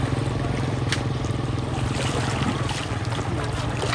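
A small engine hums steadily, with light splashing and trickling of water over it.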